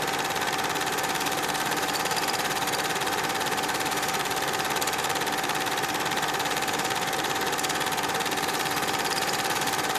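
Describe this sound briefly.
8 mm film projector running: a steady mechanical whir with a constant high hum and no breaks.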